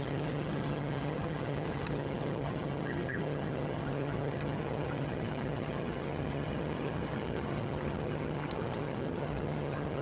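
An insect chirping at a high pitch in an even rhythm of about three to four chirps a second, over a steady background hiss. A low steady hum stops about halfway through.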